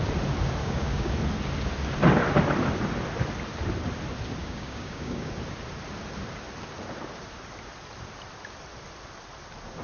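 Thunderstorm sound: rain with rumbling thunder, a louder crash about two seconds in, then the whole sound slowly fades.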